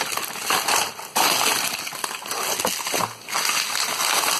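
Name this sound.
bubble wrap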